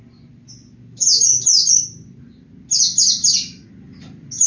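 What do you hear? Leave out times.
Oriental white-eye (pleci) calling.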